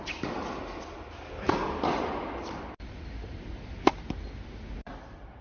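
Tennis ball struck with a racket on overhead smashes. A hard hit comes about two seconds in with a second impact close behind it, both echoing in a large indoor hall. A single short, sharp hit with no echo follows about four seconds in.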